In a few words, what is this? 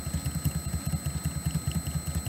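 engine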